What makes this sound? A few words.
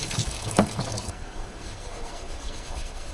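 rubbing fur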